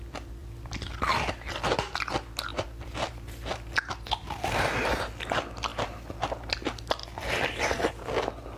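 A block of frozen basil-seed ice being bitten and chewed close to the microphone: many small crackles and clicks, with louder crunching bursts three times.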